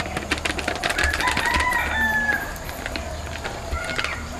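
Chickens: a rooster crowing once, about a second in, among many short, sharp hen clucks.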